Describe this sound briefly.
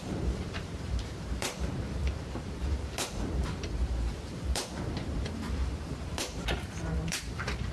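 Hand hammer striking red-hot steel on a steel post anvil, a sharp metallic strike with each blow.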